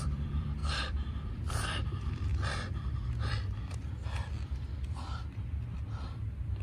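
French bulldog breathing hard, a noisy breath about once a second, over a steady low rumble.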